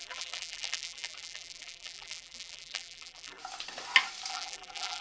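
Crisp fried soya chunks tipped into a hot kadhai of mustard-seed and green-chilli tempering and stirred with a wooden spatula: light sizzling with the chunks clattering and scraping in the pan, and a sharper knock about three and a half seconds in.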